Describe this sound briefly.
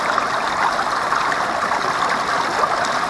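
Small creek running steadily, water spilling over a low rock step into a shallow pool.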